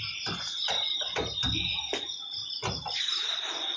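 A steady high-pitched insect trill, with scattered clicks and irregular low thumps over it.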